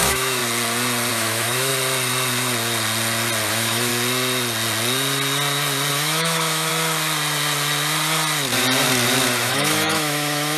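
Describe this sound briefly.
Stihl 066 and Stihl 088 chainsaws running at full throttle on a double-ended Alaskan mill, ripping an oak log through an 87-inch bar. The engine pitch keeps sagging and recovering.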